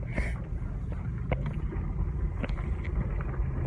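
A vehicle driving, heard from inside the cab: a steady low engine and road drone with scattered light clicks and rattles.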